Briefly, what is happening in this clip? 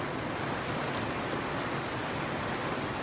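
Steady rain falling on leafy garden plants and wet, puddled ground, an even noise that does not change.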